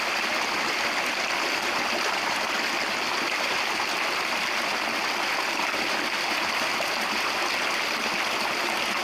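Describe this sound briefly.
Small rocky forest brook running steadily, its water spilling over stones into a shallow pool with an even, unbroken rush.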